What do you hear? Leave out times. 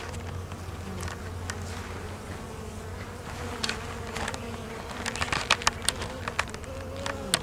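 Honey bees buzzing at a hive entrance, a steady hum.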